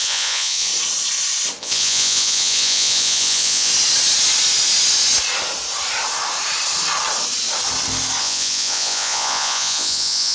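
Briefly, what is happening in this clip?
Plasma cutter cutting sheet steel: a loud, steady hiss of arc and air.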